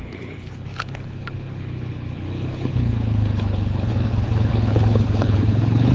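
A vehicle engine running, stepping up in pitch and level about three seconds in and climbing steadily after that, with a sharp knock at the start and another about a second in.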